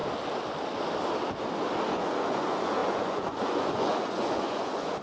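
Sea surf washing against a rocky shoreline, a steady rush, with strong wind buffeting the microphone.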